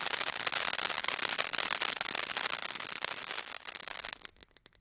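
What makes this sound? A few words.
firework battery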